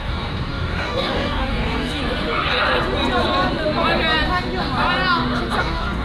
陳氏宗祠, Jincheng Township - In front of the traditional architecture
In front of the traditional architecture, Traffic Sound
福建省, Mainland - Taiwan Border